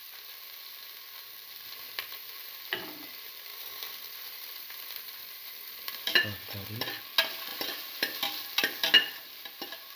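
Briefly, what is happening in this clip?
Beef pieces with onion, tomato, carrot and red chillies sizzling in a hot metal pot, with a utensil scraping and knocking against the pot as they are stirred.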